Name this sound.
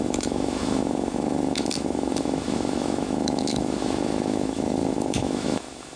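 cat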